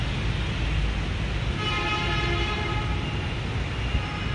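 A distant vehicle horn sounds one steady held note for about a second and a half midway through, over a steady low outdoor rumble.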